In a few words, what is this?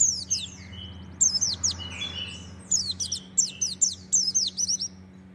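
white-eye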